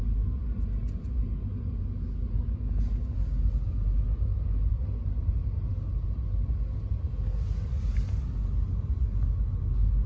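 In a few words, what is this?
vehicle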